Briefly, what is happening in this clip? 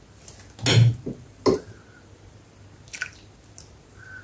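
A metal ladle scooping hot chocolate from a stainless steel pot and pouring it into a ceramic cup: a few short, quiet knocks and clinks of the ladle against pot and cup.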